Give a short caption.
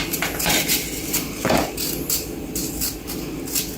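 Small knife peeling a raw potato: faint, irregular scraping clicks as the blade cuts through the skin.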